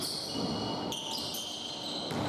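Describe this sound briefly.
A basketball bouncing on a hardwood gym floor in repeated thuds, with many short, high-pitched squeaks of sneakers on the court as players run and cut.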